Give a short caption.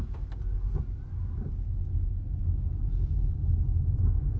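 Toyota Crown Athlete hybrid heard from inside the cabin.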